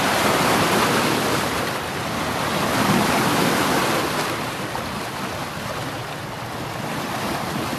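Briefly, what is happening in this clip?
Sea surf: waves breaking and washing in.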